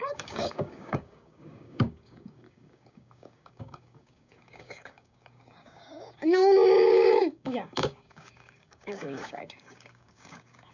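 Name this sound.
child voice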